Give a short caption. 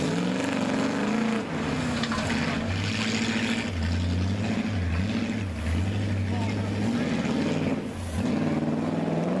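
Engine of a lifted mud-bog truck with a Corvette body, revving up and down again and again as it drives through the mud.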